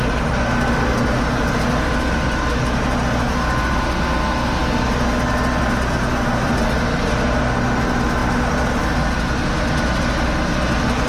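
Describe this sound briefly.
Universal U650 tractor's four-cylinder diesel engine running steadily under load, heard from inside the cab, as it drives a Zmaj Zemun 223 corn picker through standing corn.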